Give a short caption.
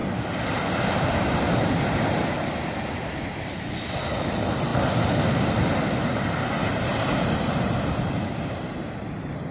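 Small waves breaking and washing up a sandy beach.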